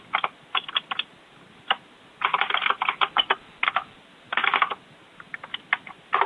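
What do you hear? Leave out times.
Typing on a computer keyboard.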